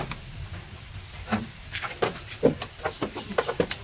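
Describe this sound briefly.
Footsteps and knocks on wooden veranda floorboards as a jackfruit is carried in and set down on the boards, with birds calling in the background.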